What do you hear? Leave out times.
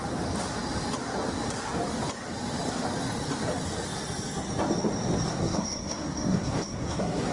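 LMS Royal Scot class 4-6-0 steam locomotive 46100 running in with its coaches: wheel clatter and a steady high squeal as the train slows.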